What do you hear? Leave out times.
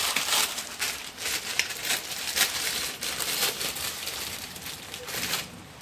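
Plastic instant-noodle packet crinkling and crackling in the hands as it is opened: irregular rustles and small crackles.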